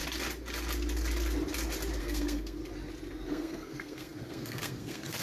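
A cardboard candy box and plastic packaging being handled, with repeated clicks and crinkles, over a low wavering tone.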